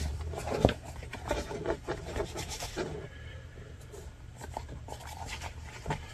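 Soft rough-out leather rustling and rubbing as a cow's knee lock cover is pulled over a flintlock rifle's lock, with scattered light taps and one sharp click about a second in. The handling is busier for the first few seconds, then quieter.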